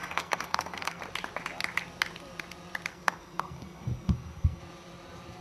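Audience applause dying away into scattered claps. Near the end, two low thumps.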